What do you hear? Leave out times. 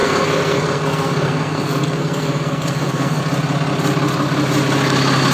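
Caterpillar D3C Series III Hystat crawler dozer's diesel engine idling steadily.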